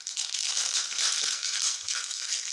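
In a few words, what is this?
packaging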